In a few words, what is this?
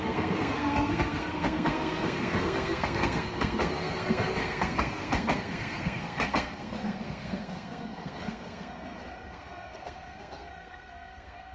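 train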